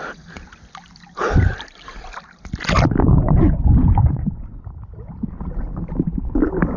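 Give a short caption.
Seawater splashing and sloshing around a camera held at the surface by a swimmer, uneven throughout.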